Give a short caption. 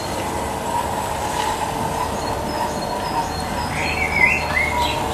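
Birds chirping over the steady hum and rumble of an LGB garden-scale electric locomotive and its freight wagons rolling along the track.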